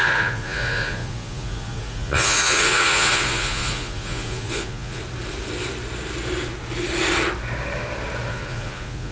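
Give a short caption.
A man's heavy, forceful breaths while he strains to flex.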